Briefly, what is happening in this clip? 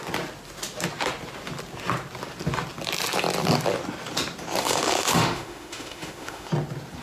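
Crinkling, crackling and tearing as gloved hands prise durian flesh out of the opened husk.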